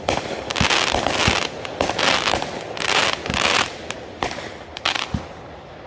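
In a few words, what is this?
fireworks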